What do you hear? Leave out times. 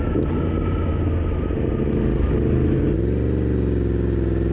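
Yamaha MT-10's crossplane inline-four running through an SC Project aftermarket exhaust, pulling away and accelerating hard. The revs sweep up in pitch through several upshifts.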